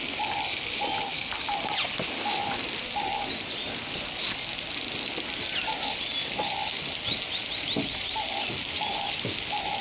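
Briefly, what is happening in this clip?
Steady chorus of insects with a constant high whine, small birds chirping over it, and an animal's short low call repeated in runs of several notes, again and again.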